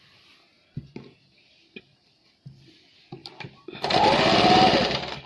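Electric sewing machine stitching a short run of about a second and a half, starting about three and a half seconds in and stopping abruptly. Before it come a few soft clicks.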